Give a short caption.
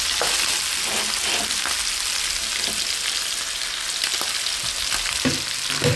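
Food sizzling as it fries in a pan, with a utensil stirring and knocking against the pan now and then.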